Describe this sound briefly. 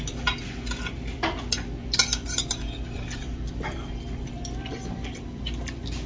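A metal spoon clinking and scraping against small stainless steel bowls during a meal.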